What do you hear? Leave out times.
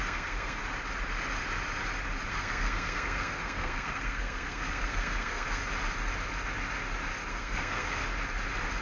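Steady wind rush and road noise at cruising speed on a Honda CBF500 motorcycle, with wind on a helmet-mounted microphone and the bike's parallel-twin engine running underneath.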